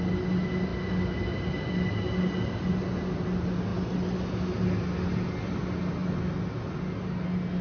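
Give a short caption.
Southern Class 377 electric multiple unit pulling out of the platform.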